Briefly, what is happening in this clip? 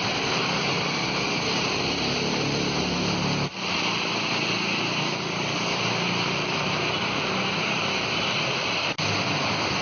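Steady rushing noise of heavy rain and flowing floodwater.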